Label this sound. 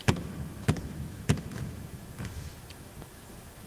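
basketball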